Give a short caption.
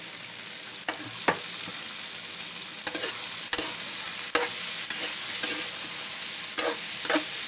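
Squash, bitter melon and okra sizzling steadily in hot oil in a pan while a metal ladle stirs them.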